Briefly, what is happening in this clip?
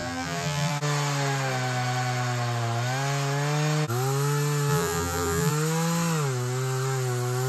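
Gas chainsaw running at full throttle while crosscutting a poplar log, its engine pitch sagging and recovering as the bar works through the wood. The chain is dull, and the underpowered saw cuts very slowly.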